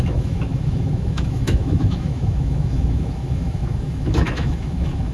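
Hands working a joint in HO-scale flex track: a sharp click at the very start, then a few faint clicks and light handling sounds of small metal track parts, including a short cluster of clicks near the end, over a low room hum.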